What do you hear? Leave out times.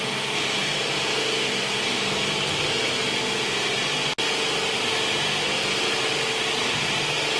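Electric meat mincer running steadily with a stuffing horn fitted, its motor giving a constant whirring hum while pork intestine is filled with sausage meat.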